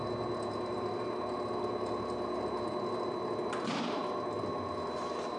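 Hengli HSA1505 belt furnace running: a steady mechanical hum with several held tones from its cooling fans, blowers and belt drive motor. One sudden loud knock about three and a half seconds in.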